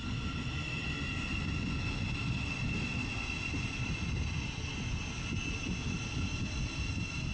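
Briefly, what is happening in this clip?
Thameslink Class 700 electric train running along the platform, a steady high whine over the rumble of its wheels on the rails.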